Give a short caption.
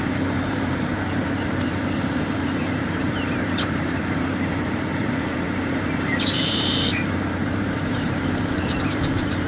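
American alligator hatchlings chirping.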